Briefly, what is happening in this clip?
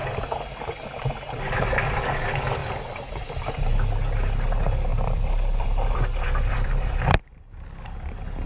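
Underwater recording of air bubbles streaming and gurgling from air-fed diving helmets over a steady low rumble.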